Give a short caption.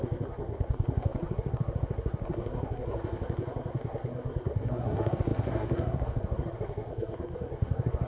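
Royal Enfield Bullet's single-cylinder engine running with a steady, pulsing beat as the motorcycle rides.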